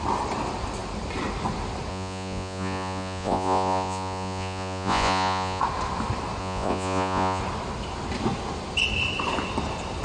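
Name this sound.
tennis ball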